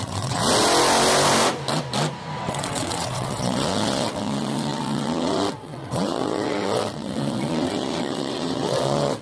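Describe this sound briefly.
Jester monster truck's engine revving hard through a freestyle run, its pitch climbing and falling over and over as the throttle is opened and lifted. The sound drops off suddenly for a moment several times.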